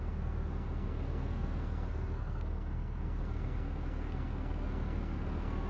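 An engine running steadily with an even low drone, most likely the combine harvester's own engine left running while it is cleaned.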